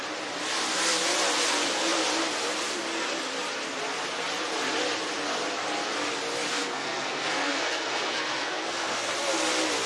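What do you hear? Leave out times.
Several dirt super late model race cars running hot laps on a dirt oval, their V8 engines rising and falling in pitch as they accelerate and ease off through the turns. The sound is continuous.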